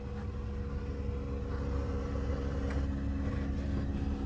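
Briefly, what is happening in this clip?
Steady engine hum and low road rumble heard from inside a car cabin as the car follows a small motorcycle on a dirt road, slowly growing louder.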